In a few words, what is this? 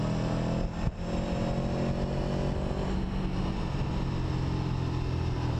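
motorcycle engine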